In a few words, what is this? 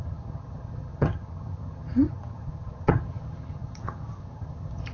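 cabinet door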